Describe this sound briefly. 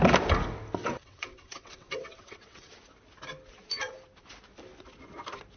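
Hand tools working on a car's front suspension: scattered metallic clicks and knocks of wrenches, bolts and parts being handled.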